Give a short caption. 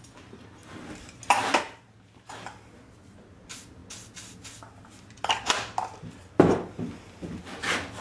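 Light metallic clicks and clinks of a small wrench working a steel grease fitting into a tapped hole in an aluminium mower-deck spindle housing.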